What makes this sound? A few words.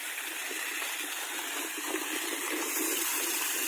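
gushing water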